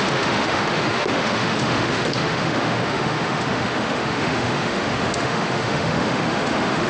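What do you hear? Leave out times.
Hot oil in a deep-fry pot sizzling steadily as hush puppy batter goes in, with a few sharp clicks.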